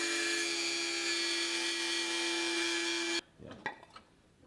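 Flex-shaft rotary tool with a cutoff wheel grinding at the piezo transducer bonded to the bottom of a stainless steel ultrasonic-cleaner pan: a loud, steady, high whine that cuts off suddenly about three and a half seconds in. A few light knocks follow.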